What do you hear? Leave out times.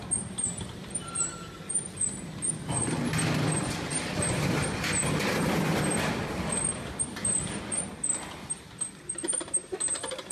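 Telescopic camera mast retracting.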